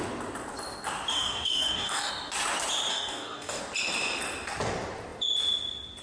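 Table tennis rally: the ball clicks sharply and in quick alternation off the players' bats and the Donic table top, about ten strokes, each with a brief ringing after it. The strokes stop a little before five and a half seconds in, when the point ends.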